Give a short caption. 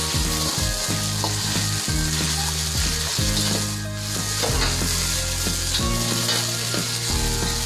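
Beef strips searing in hot oil in a very hot wok: a loud, steady sizzle.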